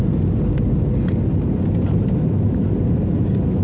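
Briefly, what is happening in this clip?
Steady roar of an airliner's engines and rushing air heard inside the passenger cabin during descent, deep and even, with a faint steady hum above it.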